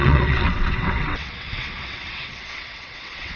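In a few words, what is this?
sailboat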